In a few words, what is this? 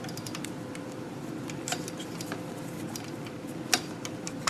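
multimeter probe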